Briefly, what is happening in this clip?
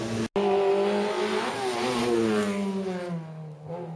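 Slalom race car engine.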